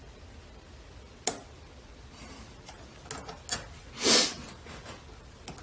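Lock pick and tension wrench clicking in the keyway of a Western Electric 30C lock during picking: a sharp click about one and a half seconds in, a few small clicks, then a brief, louder rustle of handling about four seconds in.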